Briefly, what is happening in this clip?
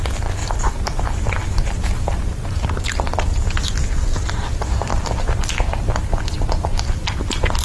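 Close-miked mouth sounds of a person eating soft durian cream cake: irregular wet chewing and lip-smacking clicks, over a steady low hum.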